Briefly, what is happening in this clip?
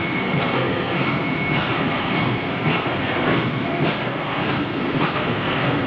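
LTRG-160 high-speed soft-tube filling and sealing machine running.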